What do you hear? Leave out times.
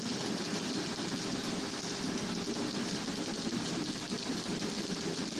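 Steady rush and fizzing bubbling of aquarium aeration and water running through a room of fish-breeding tanks, even and unbroken throughout.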